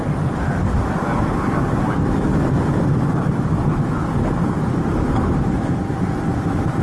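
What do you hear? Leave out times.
Steady, rough rumbling noise of Space Shuttle Atlantis climbing under its solid rocket boosters and main engines.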